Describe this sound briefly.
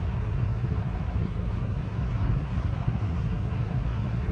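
Engine and road noise from riding through city traffic: a steady low rumble.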